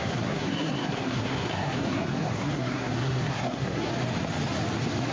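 Road traffic on a rain-soaked street: cars and motorcycles driving through water with steady tyre hiss and engine noise, under heavy rain.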